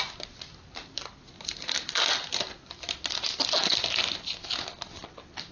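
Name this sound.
foil wrapper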